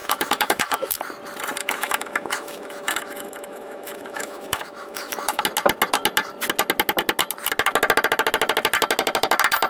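Sharp metal clicks and taps of a hand tool bending split pins at a shock absorber's lower mount. The taps are scattered at first and become a fast, even run of clicks near the end.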